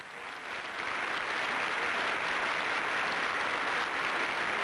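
A large audience applauding, the clapping swelling over the first second or so and then holding steady.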